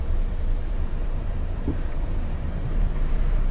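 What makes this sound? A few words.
truck engine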